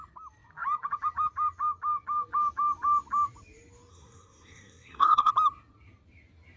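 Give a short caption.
Zebra dove (perkutut) cooing.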